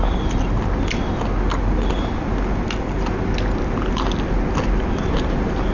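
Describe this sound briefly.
Close-miked chewing of a mouthful of spicy Thai papaya salad with rice vermicelli noodles: wet chewing and biting with many short sharp clicks throughout.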